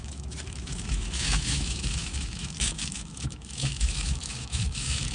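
Crinkling and rustling of Reflectix foil-bubble insulation being handled and pressed into a Jeep Wrangler window, coming and going unevenly, with a low rumble underneath.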